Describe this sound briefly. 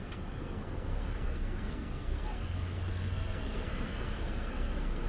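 City street traffic.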